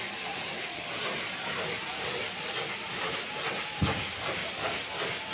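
Fireworks spraying showers of sparks with a steady hiss and crackle, and one sharp bang about four seconds in.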